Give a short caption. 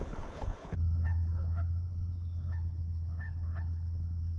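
Geese honking, a loose string of short, faint calls over a steady low hum.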